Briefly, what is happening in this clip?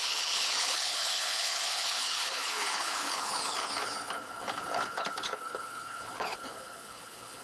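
Motor-driven wooden roller being sanded true with an 80-grit sandpaper block held against it as it spins: a loud, harsh, rasping hiss in two long spells, with the quieter motor hum between them.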